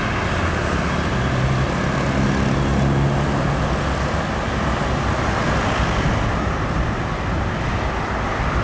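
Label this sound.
aircraft engine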